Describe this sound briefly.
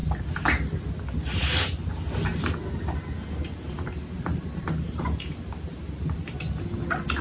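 Close-miked chewing and mouth sounds of a person eating, made of scattered small wet clicks.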